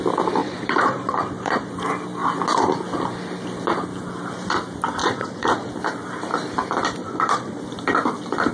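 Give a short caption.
German Shepherd puppy gnawing on an antler: irregular crunches and clicks of teeth scraping the hard antler.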